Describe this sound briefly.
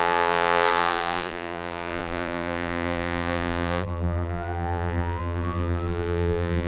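The 12 kW electric motor and four-speed gearbox of an electric-converted Honda CRF450 dirt bike whining under acceleration, the pitch gliding up through the gears and falling away between them.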